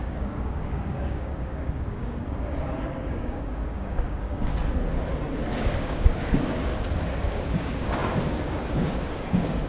Calle Francisco Tomás y Valiente, Madrid, España - Main entrance of the faculty of Philosophy
It was recorded at the main entrance of the faculty of Philosophy. It can be heard people coming through the main doors, talking while they walk inside outside the faculty.
Recorded with a Zoom H4n.